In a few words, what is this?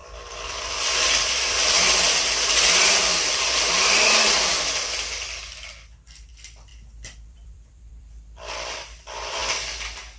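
power drill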